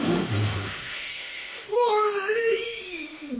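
A performer's voice wailing for a falling puppet: a long falling cry that breaks into a rushing noise, then a second falling wail about one and a half seconds in, and a sharp knock just before the end.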